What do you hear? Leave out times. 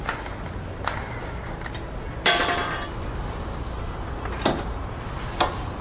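Repair-shop work sounds.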